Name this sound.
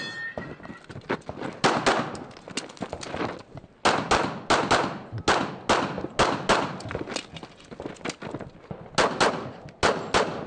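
pistol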